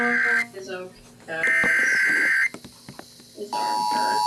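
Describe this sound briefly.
An Emergency Alert System severe thunderstorm warning playing through an FM radio's speaker. It opens with short bursts of data-header tones.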